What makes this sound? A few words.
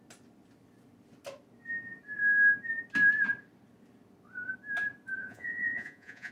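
food processor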